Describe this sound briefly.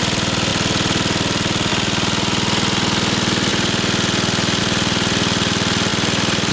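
1966 Briggs & Stratton 3.5 hp single-cylinder four-stroke mower engine running steadily unattended, its carburettor and points freshly cleaned.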